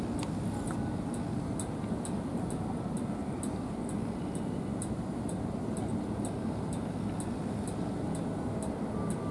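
Steady low outdoor rumble with faint high ticks repeating evenly, about two or three a second.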